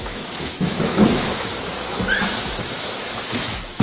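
Large cardboard sheets rustling and scraping as they are carried, with a few dull knocks along the way.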